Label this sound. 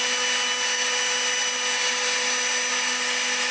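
CNC router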